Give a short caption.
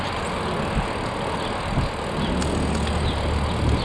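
Riding noise of a bicycle heard from a chest-mounted GoPro: a steady rumble and hiss.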